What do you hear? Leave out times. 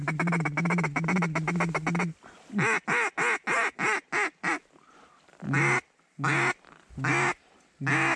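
Goose calls blown close by at an incoming flock of Canada geese.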